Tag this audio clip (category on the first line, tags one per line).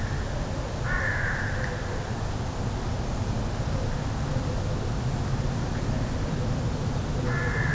Soundscapes > Nature
weather-data
sound-installation
data-to-sound
field-recording
artistic-intervention
raspberry-pi
soundscape
modified-soundscape
alice-holt-forest
Dendrophone
natural-soundscape
phenological-recording
nature